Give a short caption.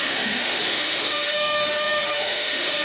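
Pneumatic three-spindle CNC wood router running: a steady whine from its spindle motors over a constant hiss.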